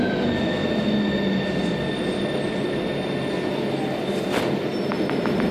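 Milan Metro Line 5 train running through a tunnel: steady rolling noise with a thin, high, steady whine over it. A cluster of sharp clicks comes about four and a half to five and a half seconds in.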